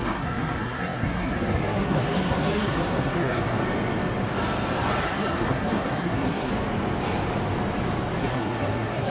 Transit Village, Boulder, CO, USA - WholeFood
1 February, 20:00